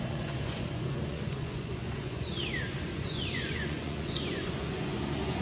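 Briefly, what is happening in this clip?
Steady low outdoor background noise.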